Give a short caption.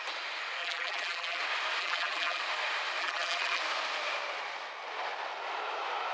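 Class 66 diesel locomotives hauling a passenger railtour through a station at speed. The engine noise swells as the train approaches and passes.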